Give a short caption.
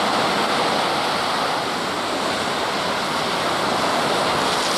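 Sea waves washing on a shingle beach with wind buffeting the microphone: a steady rushing noise that swells and eases.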